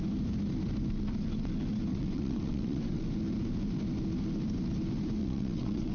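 Steady low drone of an Airbus A380's cabin with its engines idling as it taxis after landing, heard from a passenger seat.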